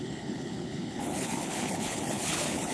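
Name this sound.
frying vegetables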